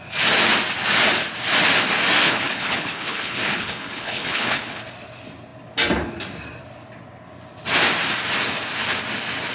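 Laundry being handled: rustling of clothes and a bag in uneven bursts, with a sharp knock about six seconds in.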